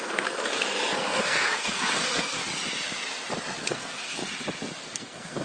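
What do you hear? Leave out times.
Longboard's urethane wheels sliding sideways across asphalt, with the rider's gloved hand scraping the road.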